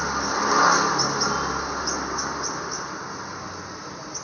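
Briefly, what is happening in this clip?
Insects singing in a steady high-pitched drone.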